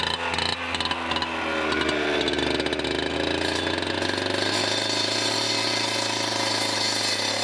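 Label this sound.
cut-off saw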